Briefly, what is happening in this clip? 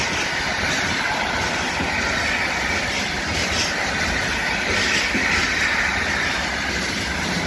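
Intermodal container freight train passing close by: the steady loud rolling noise of its wagons' wheels on the rails, with clattering clicks over rail joints.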